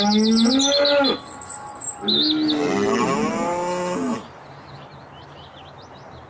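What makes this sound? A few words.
cattle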